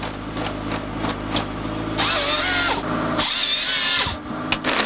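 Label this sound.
harvester head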